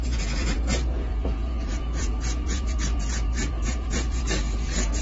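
Sharpie marker sketching on drawing paper: a run of quick, short scratchy strokes as the loose lines of a mermaid's tail fin go down, over a steady low hum.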